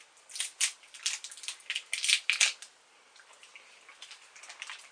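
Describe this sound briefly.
Crinkly wrappers of small sour hard candies crackling in the fingers as they are unwrapped.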